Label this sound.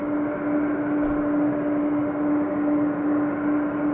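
jet engine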